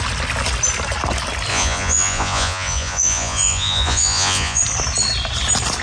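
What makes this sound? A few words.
stream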